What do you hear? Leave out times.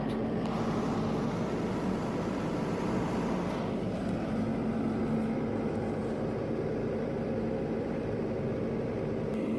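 John Deere 75D hydraulic excavator's diesel engine running at a steady speed, a constant pitched hum with no change in revs.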